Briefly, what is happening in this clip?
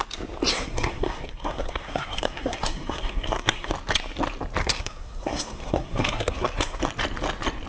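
A person biting and chewing soft steamed dumplings, with many small mouth clicks.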